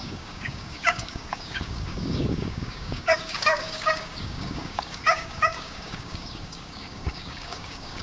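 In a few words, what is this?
dog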